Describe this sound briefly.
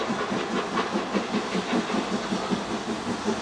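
Steam locomotive working.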